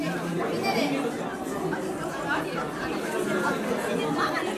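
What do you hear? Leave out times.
Chatter of many overlapping voices: a group of girls talking at once, with no single voice standing out.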